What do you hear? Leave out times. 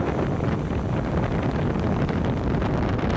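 1955 MG TF's four-cylinder engine running as the car drives along, mixed with wind rushing over the microphone.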